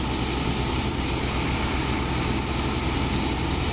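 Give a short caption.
Engine of a sand-pumping water pump running steadily, with high-pressure water jets spraying from hoses into wet sand.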